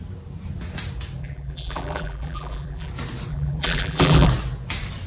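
A door shutting with a single loud thud about four seconds in, after a few faint clicks and rustles.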